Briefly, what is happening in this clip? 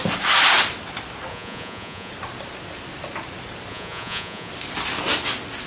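Cutting oil squirted from an oil can with a flexible spout onto a hand pipe-threading die.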